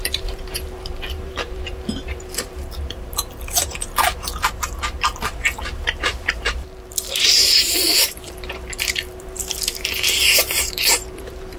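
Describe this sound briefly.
Close-miked chewing of sauced smoked barbecue chicken: a run of wet mouth clicks and smacks.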